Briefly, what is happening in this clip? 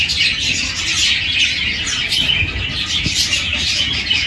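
A flock of aviary lovebirds, Fischer's lovebirds among them, chirping continuously: a dense chatter of many short, high calls overlapping without a break.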